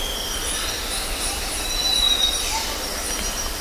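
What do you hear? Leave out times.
Rainforest ambience: birds whistling and calling over a steady high chirping.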